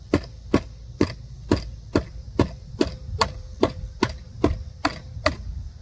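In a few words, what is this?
hammering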